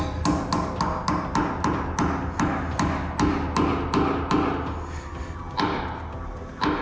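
Hammer blows driving a greased pin bolt into a VW T4 door hinge's new copper bushing, about three blows a second, pausing briefly near the end before a few more. The pin is a tight fit in the bushing.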